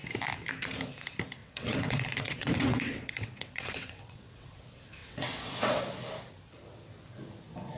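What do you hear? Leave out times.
Handling noise as a phone camera is picked up and turned around.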